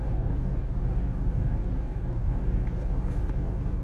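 Steady low hum of a 2014 Ford Escape's 2.0L EcoBoost four-cylinder idling, heard from inside the cabin, with a faint click and a brief hiss about three seconds in.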